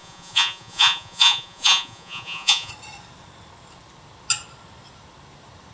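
Metal fork and knife clinking against a ceramic plate: four sharp clinks about half a second apart, a few softer ones, then a single clink a couple of seconds later.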